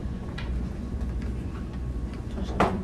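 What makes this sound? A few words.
click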